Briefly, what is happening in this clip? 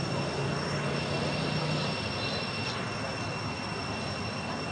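Steady high-pitched insect drone, such as cicadas in the forest, held at a constant pitch over a continuous background hiss.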